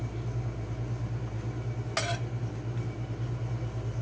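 A metal spatula clinks once against a ceramic plate about two seconds in, over a steady low hum.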